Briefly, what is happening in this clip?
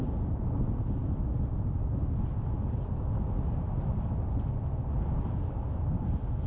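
A car driving along a paved road: steady engine and tyre noise with a deep rumble, even throughout.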